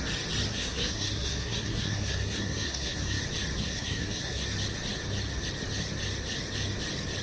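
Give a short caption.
Spinning reel being cranked steadily during a lure retrieve.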